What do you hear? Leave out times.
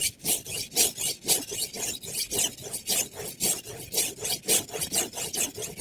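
Steel chef's knife blade stroked rapidly back and forth on a Findking water whetstone: a fast, even run of rasping strokes, sped up on playback.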